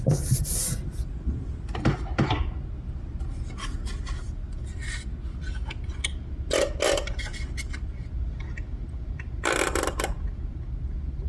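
Handling noise from a wooden pyramid-shaped mechanical metronome being lifted and set to tempo 66: scattered short rubs and scrapes, the longest burst near the end, with no ticking yet.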